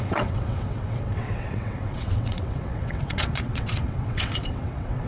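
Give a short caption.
Sharp metallic clinks and clatters of tools and engine parts being handled on a diesel engine's top end, scattered through.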